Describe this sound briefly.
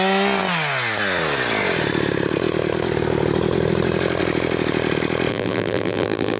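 New ECHO CS-590 Timber Wolf chainsaw's two-stroke engine, in its break-in period.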